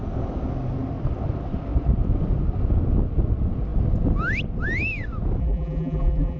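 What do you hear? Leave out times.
Wind buffeting the microphone of a camera on a moving bicycle.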